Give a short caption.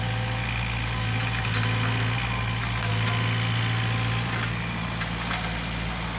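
Sany SY50U mini excavator's diesel engine running steadily under varying load as it digs, with a few scattered knocks.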